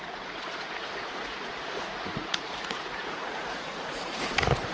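Shallow rocky creek running over stones, a steady rush of water. A few short clicks and a couple of low knocks come a little before the end.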